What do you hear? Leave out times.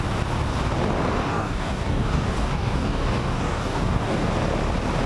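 Steady wind rush over the microphone of a motorcycle riding at road speed, with the bike's running and road noise buried beneath it.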